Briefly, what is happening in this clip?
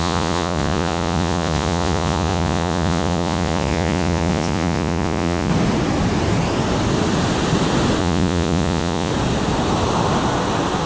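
Steady roar of heavy ocean surf breaking, with wind on the microphone.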